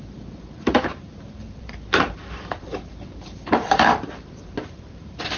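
A clear acrylic stamp block and craft pieces being handled and set down on a wooden desk: a few sharp clacks, the loudest about four seconds in, then a brief rustle near the end.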